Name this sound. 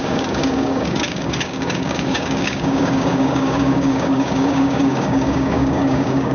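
factory machinery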